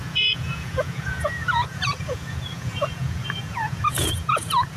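Grey francolins giving soft, scattered chirps and short squeaky notes, most of them falling in pitch, with a louder call at about four seconds.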